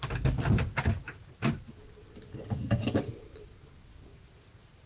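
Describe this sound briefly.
Motorhome fridge door being opened and items handled inside: a string of clicks, knocks and rattles.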